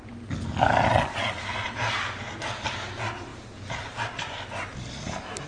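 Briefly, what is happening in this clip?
Exotic bully dog playing tug of war with a rope toy, growling, with a handful of short loud barks spread through.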